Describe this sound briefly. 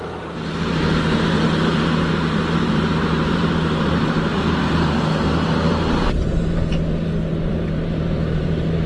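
Claas Xerion 3800 tractor's engine running steadily under load as it pulls a nine-furrow reversible plough through the soil, a low continuous drone.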